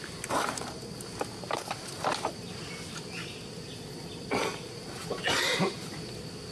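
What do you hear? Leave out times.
Steady outdoor insect drone, a constant high-pitched hum, over low background noise.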